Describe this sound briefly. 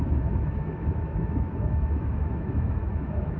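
Meitetsu 2300 series electric train running at speed, heard from inside the front car: a steady rumble of wheels on rails with a faint steady whine.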